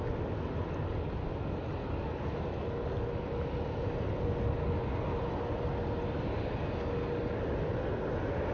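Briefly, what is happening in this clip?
An Airbus A321neo's two Pratt & Whitney PW1100G geared turbofan engines at takeoff thrust through the takeoff roll, lift-off and climb-out: steady, loud jet noise with a steady humming tone running through it.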